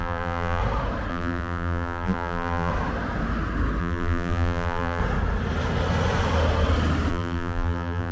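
Busy road traffic: cars passing close by, one swelling and fading about six to seven seconds in.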